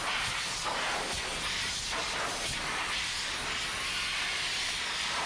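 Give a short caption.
Compressed-air blow gun hissing steadily as it blows dust out of a vacuum pump's cylindrical air filter from the inside.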